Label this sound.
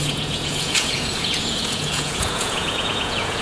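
twigs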